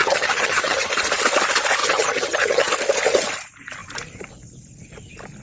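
Water splashing hard as a hand churns muddy toy trucks around to wash them. About three and a half seconds in the splashing stops, leaving quieter sloshing as a toy truck is swished through the water.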